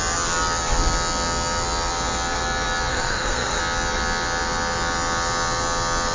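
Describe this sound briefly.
Electric hair clipper with a half guard buzzing faintly and steadily as it cuts short hair, worked over the line of a fade to blend it out.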